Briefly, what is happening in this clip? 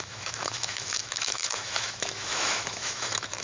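Thin split kindling sticks being laid into a round fire pan: light, irregular wooden clicks and clatters as the sticks knock against each other and the pan, with short soft rustles between them.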